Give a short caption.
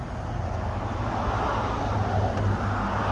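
2011 Honda Ridgeline's 3.5-litre V6 idling steadily with a low hum.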